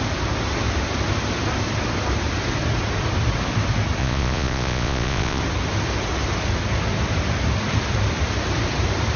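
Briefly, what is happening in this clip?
River in violent flood: fast, churning brown floodwater rushing over its banks with a steady, unbroken rushing noise.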